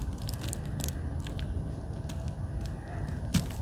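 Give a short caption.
Onion seedlings being pulled apart by hand from a root-bound clump.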